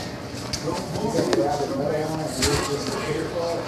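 Indistinct voices of people talking, with a couple of short knocks or clicks, one about one and a half seconds in and another near the three-quarter mark.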